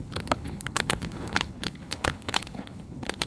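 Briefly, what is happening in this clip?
Newly lit campfire of split kindling crackling and popping in sharp irregular snaps as it catches.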